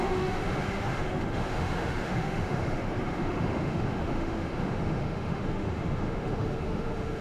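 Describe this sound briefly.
Yamaha XSR900's inline three-cylinder engine running under way with heavy wind rush on the bike-mounted microphone.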